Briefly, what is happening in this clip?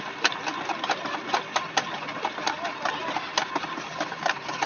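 Wire whisk beating a thick besan batter in a plastic bowl: rapid, irregular clicks and taps of the whisk wires against the bowl's sides, with the soft slap of the batter.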